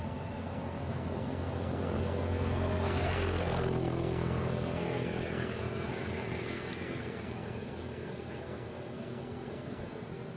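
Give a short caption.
Road traffic.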